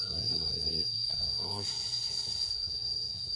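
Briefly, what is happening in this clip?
A steady high-pitched insect drone, with scattered light splashes and knocks as a python is handled and washed in a plastic basin of water.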